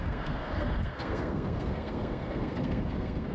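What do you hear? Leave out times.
An open-top MG TD roadster rolls slowly with wind and road noise.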